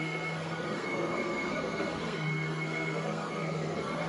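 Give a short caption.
Royal commercial upright vacuum cleaner running steadily while being pushed over carpet, with a steady high-pitched whine and a low hum that comes and goes.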